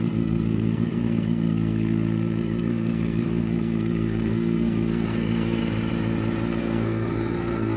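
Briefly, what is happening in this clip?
Kawasaki ZX-6R 636 inline-four motorcycle engine idling steadily through an aftermarket S2 end-can silencer.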